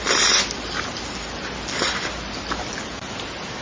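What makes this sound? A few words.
handling noise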